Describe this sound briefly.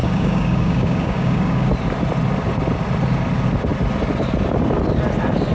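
Golf cart driving along a paved road: a steady motor hum with a few knocks along the way.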